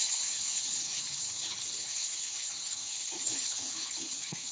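Chopped tomatoes and green chillies frying in hot oil in a metal kadai, sizzling steadily with an even hiss as they are stirred.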